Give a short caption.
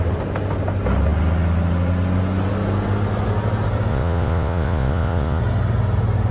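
Komatsu D58P crawler bulldozer's diesel engine working as it pushes soil, with a pulsing throb.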